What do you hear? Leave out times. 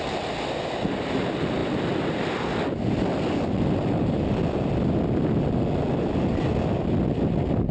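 Loud rush of freefall wind buffeting a wingsuit skydiver's camera microphone, steady and heavy in the low range.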